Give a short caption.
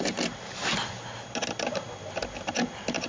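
Irregular clicking and rattling of hard plastic as the lower dashboard trim panel above the pedals is handled, unscrewed and unclipped, with a few sharper clicks among many light ones.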